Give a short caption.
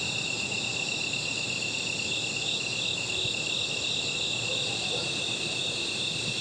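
Night chorus of crickets and other singing insects.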